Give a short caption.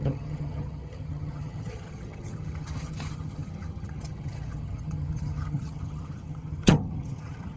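Steady, even hum of an idling diesel engine, likely the Case CX90's own.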